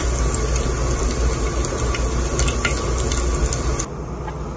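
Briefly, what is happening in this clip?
Whole spices and dried red chillies sizzling and crackling in hot oil in a pot: a steady hiss with many small pops.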